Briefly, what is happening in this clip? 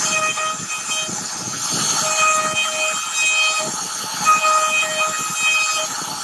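CNC router carving a scrolled relief into a wooden board.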